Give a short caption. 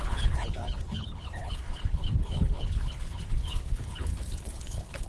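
Gulls calling.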